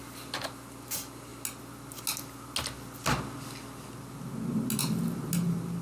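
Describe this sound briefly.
Computer keyboard keystrokes, scattered and unhurried, as a short name is typed.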